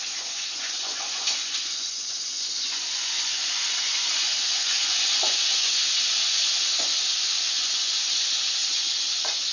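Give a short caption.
Chicken and pork adobo sizzling in its vinegar-and-soy sauce in a wok, a steady hiss.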